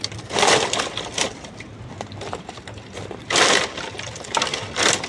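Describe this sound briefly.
Dry sticks and brushwood rustling and clattering as they are gathered and pushed together into a bundle.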